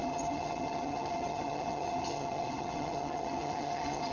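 Electric railcar (Ohmi Railway Moha 223) standing at a platform, its onboard equipment humming with a steady whine and a pulsing lower hum beneath. There is no wheel or rail noise: the train is stopped.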